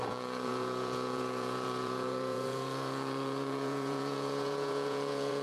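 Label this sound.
fire pump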